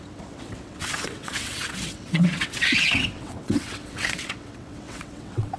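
Bible pages being turned and rustled, in several short papery swishes, with a few small clicks and a faint steady hum underneath.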